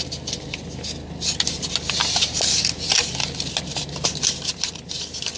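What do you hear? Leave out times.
Close-miked chewing and crunching of food, with scattered sharp clicks and crackles.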